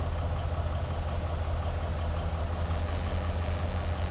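Heavy diesel engine running steadily, with a deep, even low hum.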